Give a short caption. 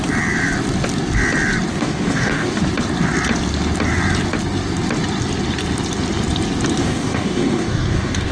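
Rings of sel roti (rice-flour batter) frying in hot oil in an iron wok with a steady sizzle.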